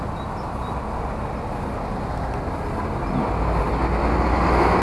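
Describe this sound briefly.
Road traffic.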